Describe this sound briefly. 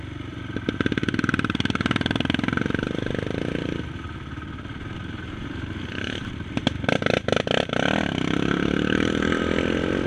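Sport quad's engine running on a rough trail.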